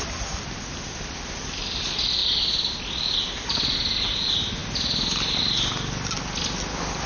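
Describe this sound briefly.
Insects calling: a steady high-pitched whine throughout.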